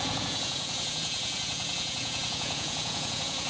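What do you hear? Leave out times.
Large circular saw bench with its engine running steadily.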